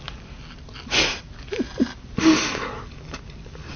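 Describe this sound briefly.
Close-miked mouth sounds of a person eating: chewing and crunching food, with scattered sharp bites and smacks.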